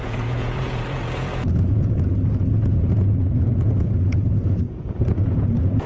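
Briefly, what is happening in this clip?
Steady low rumble of a moving vehicle with wind on the microphone.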